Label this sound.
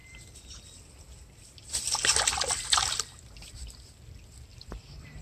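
fish splash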